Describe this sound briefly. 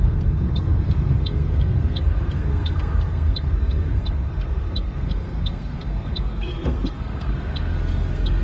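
Car interior road noise: a steady low rumble as the car drives in slow traffic.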